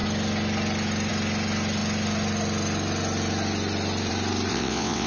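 Sakura Storm D9000E portable generator running steadily with an even hum while hooked to a load bank for a load test.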